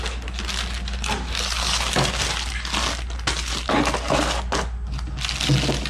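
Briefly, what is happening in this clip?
Clear plastic zip bags crinkling and rustling as a speaker crossover circuit board is slid back into its bag and the bagged parts are packed into a cardboard box.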